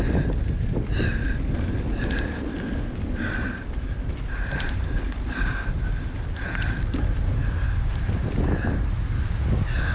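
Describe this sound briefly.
Mountain bike riding down a trail, heard from a handlebar-mounted camera: a steady rumble of tyres and rattle over the ground with wind buffeting the microphone.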